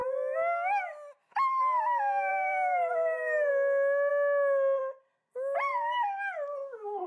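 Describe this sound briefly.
Siberian husky howling close up.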